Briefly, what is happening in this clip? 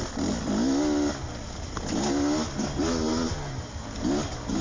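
2020 Beta 250RR counterbalanced two-stroke dirt bike engine under riding load, revving up and dropping back over and over as the throttle is worked.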